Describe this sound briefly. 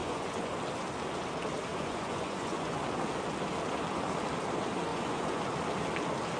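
Steady rain falling on wet ground and puddles: an even, unbroken hiss of drops.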